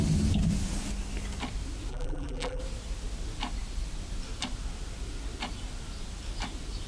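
Regular, faint ticking, about one tick a second.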